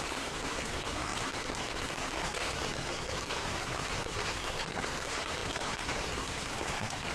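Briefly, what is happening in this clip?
Steady rain falling on a camping tarp and the forest around it, with single louder drops now and then.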